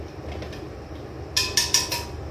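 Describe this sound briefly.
Kitchen dishes and utensils being handled.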